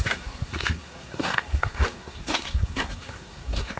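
Footsteps on gravel at a walking pace, about two steps a second.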